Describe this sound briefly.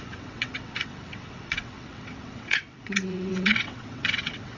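Handheld embossing label maker.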